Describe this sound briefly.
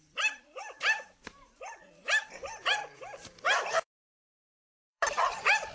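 Dogs barking repeatedly in quick succession, the barks sometimes overlapping.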